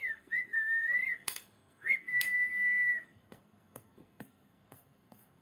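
Whistling: three clear notes at about the same pitch, each sliding up at the start, the last held steady for about a second. Light clinks of a steel spoon against a steel tray come in between and after.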